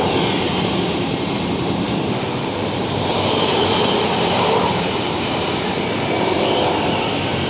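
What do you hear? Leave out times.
Busy city road traffic: motorcycles and cars passing close by, a steady engine and tyre noise that swells several times as vehicles go past.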